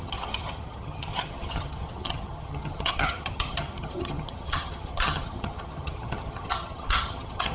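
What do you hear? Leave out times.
Plastic parts of a 1/16-scale RC buggy being handled.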